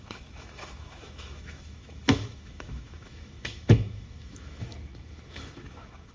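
Trading cards being handled over a table: faint slides and clicks of cards, with two short knocks about two and three and a half seconds in as cards are set down or tapped on the table.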